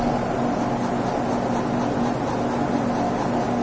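Pencil lead scratching faintly on sketch-pad paper in short, repeated strokes as a curved line is drawn.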